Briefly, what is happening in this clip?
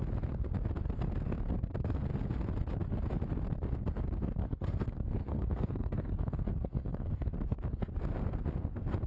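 Honda VTX 1300C V-twin cruiser engine running under way, heavily masked by wind rushing over the microphone.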